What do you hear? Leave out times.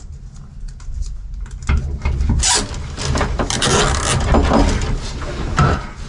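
Gloved hands handling a bundle of electrical wires inside a metal panel enclosure: irregular rustling, clicks and knocks.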